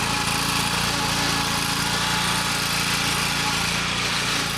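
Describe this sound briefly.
Zero-turn riding mower's engine running steadily while the mower drives away across a steep slope, growing gradually fainter.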